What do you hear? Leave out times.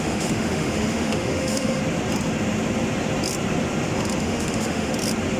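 Ratchet wrench and sockets working on bolts: scattered short metallic clicks and clinks, irregularly spaced, over a steady low hum.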